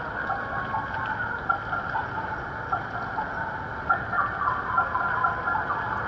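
Busy city-crossing street ambience: a steady low background hum with many short, irregular chirps.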